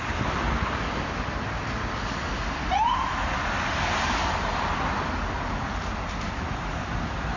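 Busy road traffic with a Nova Bus LFS city bus's diesel engine approaching and a steady deep rumble. About two and a half seconds in comes a single short rising whoop, siren-like.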